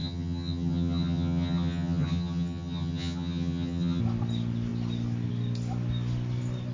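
A bird chirping over and over, short high chirps about two or three a second, over a loud steady low drone.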